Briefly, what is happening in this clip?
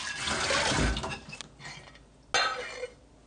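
Kitchen tap water running into a stainless steel sink in two spells, one brief and one longer, and scattered short knocks and clinks of glass food containers and bamboo lids being handled and set down in the sink while they are washed.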